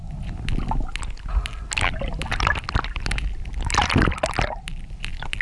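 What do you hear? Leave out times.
Underwater sound heard through a camera housing: a steady low rumble of moving water with gurgling and many scattered clicks and knocks, a few of them louder sharp strikes.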